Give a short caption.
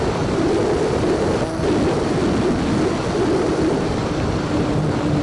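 Electric motor and propeller of a small foam RC plane in flight, picked up by its onboard keychain camera's microphone together with wind rush.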